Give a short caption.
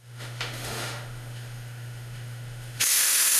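Power ratchet run in three bursts.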